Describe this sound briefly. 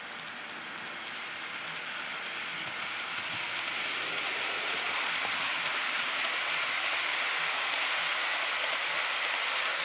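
HO-scale model container freight train running along the track: a steady whirring hiss of wheels on rails and motor that grows louder as the train approaches and stays loud as the wagons roll close by.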